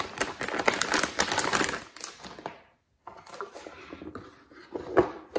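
Metallised anti-static bag crinkling loudly as it is handled around a motherboard. After a brief dropout about two and a half seconds in, softer rustling and a few light knocks from cardboard boxes being moved on a stone counter.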